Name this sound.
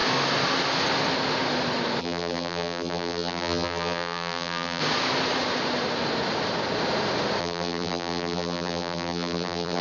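car engine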